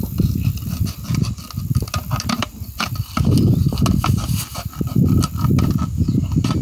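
Small scissors snipping through a thin plastic PET bottle, with irregular sharp clicks and crackles of the plastic as it is cut and handled.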